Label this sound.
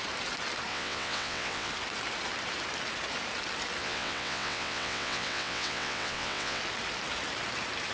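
rain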